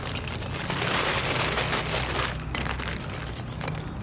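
Lumps of lump charcoal being handled and set into a bed of sand by a hand in a disposable plastic glove: crunching and clinking of the charcoal with crinkling plastic. It is busiest in the first half and quieter near the end.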